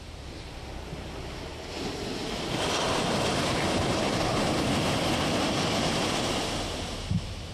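Ocean surf on a sandy beach: a wave breaks and rushes up the shore, the wash swelling about one and a half seconds in, loudest in the middle, then easing off. Wind rumbles low on the microphone throughout, and a brief low thump comes near the end.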